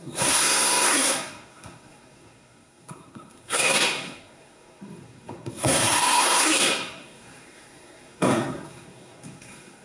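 Cordless drill-driver driving screws into wooden blocks in three runs: about a second, then a short half-second burst, then another second or so. A sharp knock comes near the end.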